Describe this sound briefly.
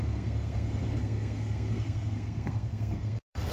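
Diesel locomotive engine running with a deep, steady drone.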